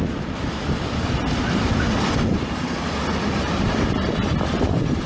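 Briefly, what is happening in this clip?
Freight train of empty container flat wagons rolling past: a steady rumble of wheels on rail with frequent irregular knocks and clanks from the wagons.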